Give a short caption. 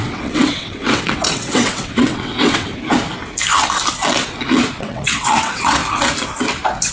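Close-miked mouth chewing and crunching chunks of shaved ice.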